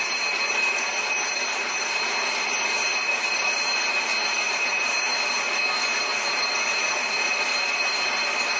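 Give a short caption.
Automatic barbed-wire making machine running steadily: a loud, dense mechanical noise with a steady high-pitched whine over it.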